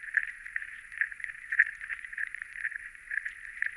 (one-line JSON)
{"title": "Cape Farewell Hub The WaterShed, Sydling St Nicholas, Dorchester, UK - Sydling Water :: Below the Surface 2", "date": "2022-04-09 11:45:00", "description": "The WaterShed - an ecologically designed, experimental station for climate-focused residencies and Cape Farewell's HQ in Dorset.", "latitude": "50.79", "longitude": "-2.52", "altitude": "103", "timezone": "Europe/London"}